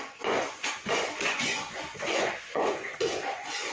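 Metal spatula scraping and knocking against a pan as flour is stirred and toasted over a wood fire, in a handful of irregular strokes with one sharp click about one and a half seconds in.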